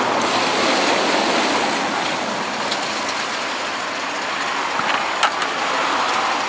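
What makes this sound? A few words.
running water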